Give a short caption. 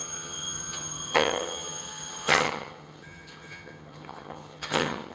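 Ferno iNX powered ambulance stretcher extending its legs under load.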